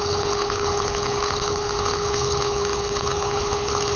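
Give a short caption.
Stick-welding arc of a 3/32-inch 7018 rod at 90 amps, running a vertical-up cap pass on steel plate: a steady crackling sizzle with a steady hum underneath.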